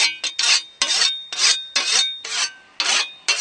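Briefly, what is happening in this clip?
A scythe blade being sharpened with a whetstone.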